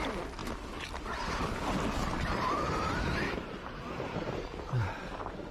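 Traxxas X-Maxx 8S RC monster truck's brushless electric motor whining as it drives, the whine rising in pitch about two seconds in, over wind noise on the microphone. A low thump comes about four and a half seconds in.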